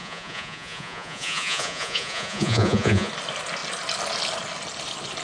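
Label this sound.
pouring liquid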